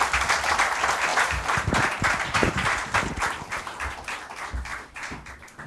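Audience applauding: many hands clapping, thinning out and dying away to scattered claps near the end.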